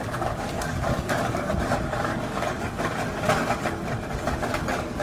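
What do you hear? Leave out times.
Thick cake batter being stirred with a wooden paddle in a large aluminium pot.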